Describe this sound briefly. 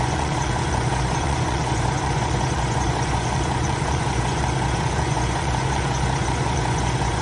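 A Kenworth T680's PACCAR 455 hp diesel engine runs as the truck moves.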